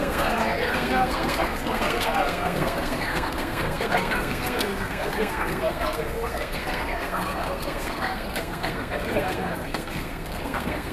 Taoyuan Station, Taiwan - Soundwalk
After getting off from the platform go through the underpass railway station, Sony PCM D50 + Soundman OKM II